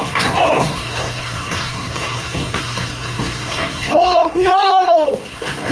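Water splashing and running, with a person's drawn-out exclamation that rises and falls in pitch for about a second, a little over four seconds in.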